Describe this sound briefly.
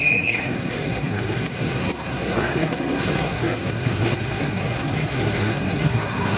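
Garlic and pork pieces sizzling in oil in a nonstick frying pan, a steady sizzle throughout.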